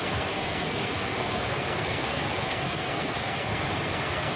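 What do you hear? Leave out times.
Heavy tropical rain pouring down steadily onto paths, roofs and foliage.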